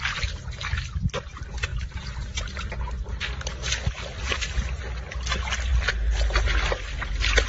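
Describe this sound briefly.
Hands digging and scooping through wet mud and shallow water.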